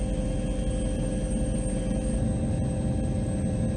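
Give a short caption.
Helicopter cabin noise in flight: a steady turbine whine of several high, constant tones over a continuous low rotor and engine rumble.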